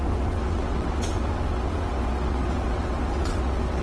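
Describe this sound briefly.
Steady mechanical hum and hiss of room noise, with a few faint short clicks, one of them as the ceiling light comes on.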